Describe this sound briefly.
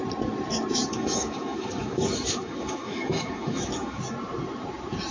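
Marker pen writing on a whiteboard: faint, irregular strokes and scratches as words are written out.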